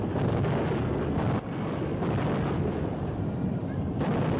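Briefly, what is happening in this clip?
Steady din of battle: explosions and gunfire, with many sharp cracks in quick succession.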